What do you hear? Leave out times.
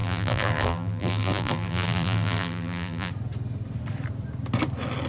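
Bubble wrap and plastic packaging crinkling and tearing as a set of pens is unwrapped by hand, with many scattered sharp crackles and clicks.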